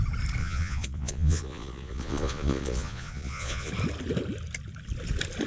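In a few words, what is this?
wind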